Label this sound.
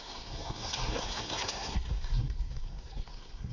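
dog splashing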